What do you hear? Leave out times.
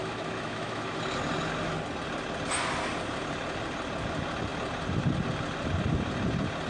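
Cummins ISC 8.3-litre six-cylinder turbo diesel of a Freightliner FL80 mixer truck running at a raised steady speed with a held whine.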